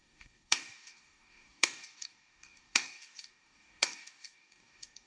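Ithaca Model 37 12-gauge pump-action shotgun fired four times in quick succession, the shots evenly spaced about a second apart.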